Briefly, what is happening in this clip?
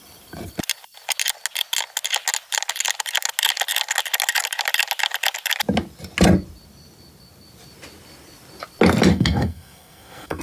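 A three-jaw gear puller being worked on a chainsaw crankcase, its screw turned with a ratchet: several runs of sharp ratchet clicks.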